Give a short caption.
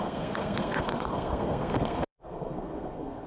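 Rushing outdoor noise of creek water and wind on the microphone.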